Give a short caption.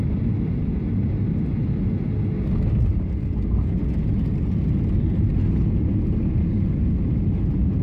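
Steady, loud low rumble inside the cabin of a Boeing 737-800, from its engines and airflow.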